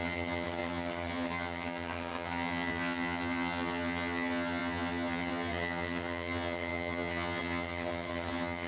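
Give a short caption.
Shark Navigator upright vacuum running steadily while pushed back and forth over a shag rug.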